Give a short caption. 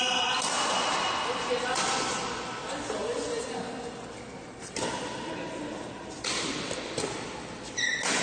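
Badminton rackets striking a shuttlecock in rallies.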